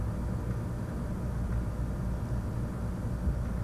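A steady low rumble with no speech and no distinct events.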